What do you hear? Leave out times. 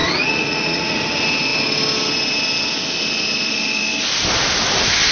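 LeRoi CompAir rotary screw compressor, driven by a 25 hp three-phase electric motor, starting up.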